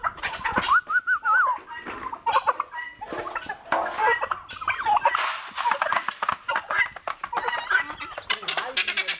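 Chickens and turkeys clucking and calling, with a wavering high call about half a second in and a quick run of clicks near the end.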